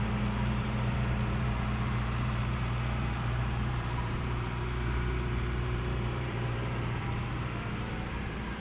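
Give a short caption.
John Deere 4066R tractor's four-cylinder diesel engine running steadily while its loader grapple grabs and lifts a brush pile.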